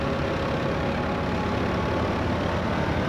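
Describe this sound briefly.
Massey Ferguson tractor's diesel engine running steadily, belt-driving a wheat thresher whose drum and blower make a loud, even whirring, with faint slowly drifting whining tones over it.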